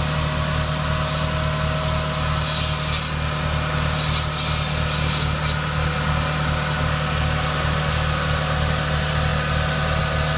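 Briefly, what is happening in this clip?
Tractor engine running steadily while driving hydraulic contour saws for orchard pruning.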